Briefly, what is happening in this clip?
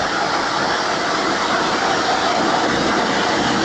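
Farm tractor's diesel engine running steadily as it tows a box scraper, growing louder as it comes closer.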